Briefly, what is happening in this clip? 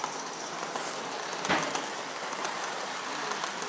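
Gauge 1 live-steam model locomotive of an LNER B12 running slowly on the track.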